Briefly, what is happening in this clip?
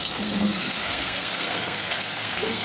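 Pieces of katla fish shallow-frying in hot oil in a kadhai: a steady sizzle.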